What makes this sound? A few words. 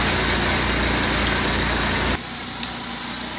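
hammer, concrete mixer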